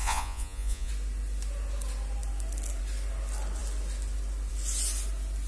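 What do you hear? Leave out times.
Steady low hum throughout.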